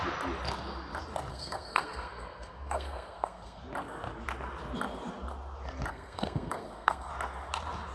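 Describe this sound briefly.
Table tennis ball clicking off the rackets and the table in rallies, in sharp, irregular strokes, over the murmur of voices in the hall.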